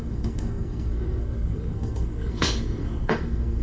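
A steady low electrical hum with a few sharp clicks: faint ones early on, then two louder ones less than a second apart past the middle.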